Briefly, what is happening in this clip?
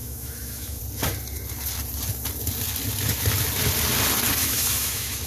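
Soapy sponge being squeezed: wet squelching and crackling foam in three main bursts, with a few sharp clicks between them.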